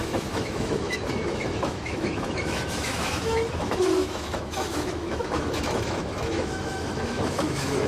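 Freight train of boxcars and a tank car rolling slowly along the rails, a steady rumble with irregular clicks and clanks and a few brief wheel squeals.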